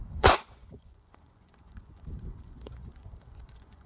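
A single semi-automatic pistol shot about half a second in: one sharp, loud crack with a brief echo.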